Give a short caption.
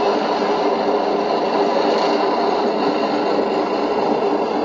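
G-scale LGB Cargo Sprinter model train running along brass track: a steady rumble of its wheels on the rails and its motor and gear drive.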